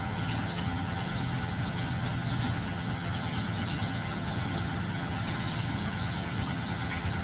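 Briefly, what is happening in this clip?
A 1988 Miele WS 5406 washing machine running mid-wash: a steady electrical hum with water sloshing in the drum.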